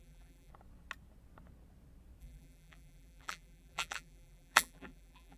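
Small metallic clicks of a lock pick and the pins inside a Mottura Champions C43 Plus dimple euro cylinder held under tension: a few faint ticks, then a cluster of sharper clicks in the second half, the loudest about four and a half seconds in. These are pins setting or dropping back; the picker thinks pin 4 set and pin 5 dropped.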